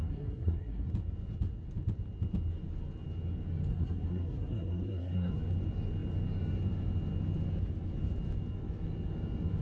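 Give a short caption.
Airbus A321 takeoff heard from inside the cabin: the jet engines at takeoff thrust over a heavy, steady runway rumble through the airframe.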